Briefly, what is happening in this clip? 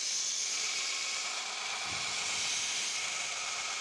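Homemade belt grinder grinding a steel cleaver blank: a steady, loud abrasive hiss of belt on steel.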